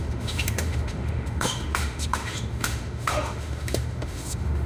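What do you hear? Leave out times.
Pickleball paddles hitting the hollow plastic ball in a fast doubles rally.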